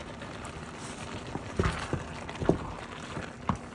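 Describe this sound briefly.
Scattered knocks, taps and scrapes of a plastic food-processor bowl and a wooden spoon against a steel pot as shredded cheese is tipped into simmering chili mac and stirred, over a soft steady hiss from the simmering pot.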